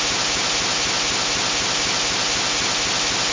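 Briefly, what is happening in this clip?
Steady harsh static with a fast, even repetition: the computer's sound output stuck looping a tiny fragment of audio after a Windows blue-screen crash.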